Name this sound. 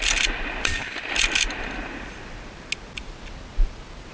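shotgun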